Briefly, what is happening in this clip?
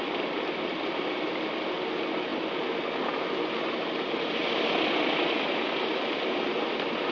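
Twin piston engines of a Piper Aztec running at low taxi power, heard from inside the cockpit as a steady drone.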